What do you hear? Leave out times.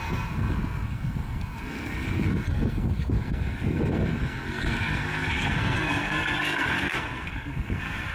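Small motorbike engine revving and labouring as it pulls on a rope tied to a wooden pole.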